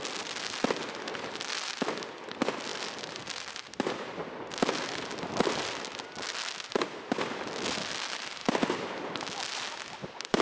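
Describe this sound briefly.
Aerial fireworks shells bursting in a continuous barrage: many sharp bangs, some in quick clusters, over a steady crackling hiss from the burning stars.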